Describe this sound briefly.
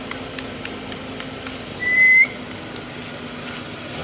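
Fire engine's turntable ladder in motion.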